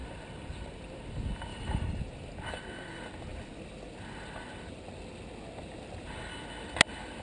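Steady splashing and trickling of a small pondless waterfall running over stacked rocks, with low rumbles on the microphone about one and a half to two seconds in and a single sharp click near the end.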